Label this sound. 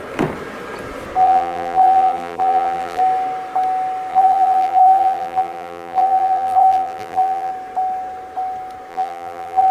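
car door chime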